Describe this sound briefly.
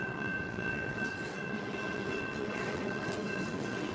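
Double-stack container well cars of a freight train rolling past at steady speed: a continuous rumble with wheels clattering over the rail. Two steady high tones sound over it throughout.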